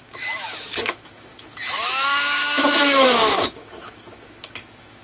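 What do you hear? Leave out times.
Electric drill-driver driving screws.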